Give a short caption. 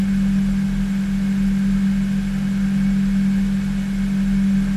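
Steady hum at one low pitch inside an Airbus A320 cockpit while the aircraft taxis, with a faint low rumble beneath it.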